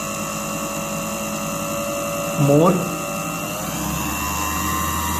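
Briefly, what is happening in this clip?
220 V universal sewing machine motor running free with a steady whine that steps up in pitch as its speed is turned up.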